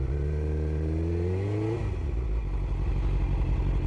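A 2002 Suzuki GSX-R750's inline-four engine pulls at low speed, its note rising over a second and a half. About two seconds in it drops suddenly to a steady idle.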